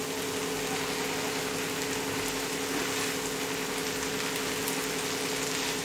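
Erişte noodles simmering softly in butter and water in a frying pan over a low gas flame, a steady faint bubbling with a steady low hum underneath.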